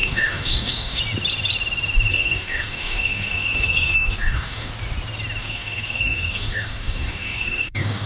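Outdoor field ambience of insects and birds: a steady high-pitched insect buzz and a pulsing trill that comes and goes in stretches of a second or two, with birds calling in short falling whistles and quick high chirps. Near the end it cuts off abruptly and gives way to a rushing, wind-like noise.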